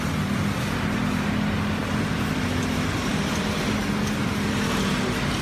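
Steady road traffic noise with a low, even engine hum.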